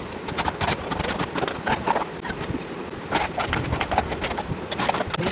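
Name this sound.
drill and chisel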